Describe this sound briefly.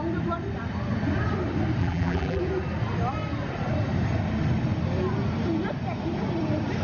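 Recorded jet airliner take-off sound played over loudspeakers as a model plane lifts off, over the steady chatter of a crowd of visitors.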